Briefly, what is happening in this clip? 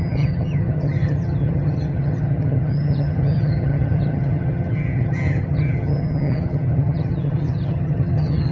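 A steady low hum with birds calling over it.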